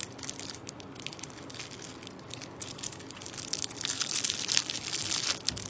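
Clear plastic bags around camera lens filters crinkling as they are handled: a fast scatter of small crackles that grows louder about three and a half seconds in.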